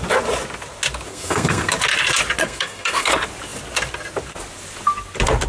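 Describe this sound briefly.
Clicks and rattles of wiring-harness plugs and the plastic centre-console frame being handled.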